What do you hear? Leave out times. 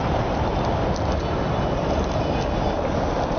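Steady road traffic noise: a continuous rumble of passing cars, with a few faint clicks on top.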